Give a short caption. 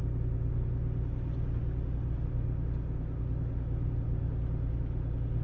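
Truck's diesel engine running steadily while the truck rolls slowly, heard from inside the cab as an even low drone with no revving.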